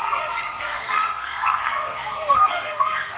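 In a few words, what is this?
beagle pack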